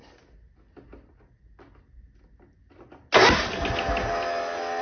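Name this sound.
lawn mower engine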